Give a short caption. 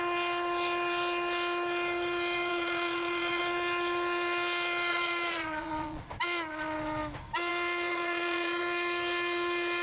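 The steam whistle of Western Maryland 1309, a 2-6-6-2 articulated steam locomotive, blows the grade-crossing pattern: two long blasts, a short one and a final long one, each blast sagging in pitch as it closes.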